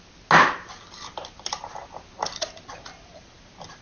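Hasal mosaic chopping machine's blade snapping through a 10 mm glass rod: one sharp crack with a brief ring about half a second in, followed by a few faint clicks and clinks.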